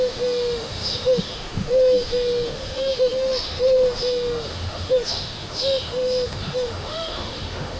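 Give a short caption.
Birdsong: one bird repeats short, low, hooting notes in runs, over many high chirps and twitters from other birds.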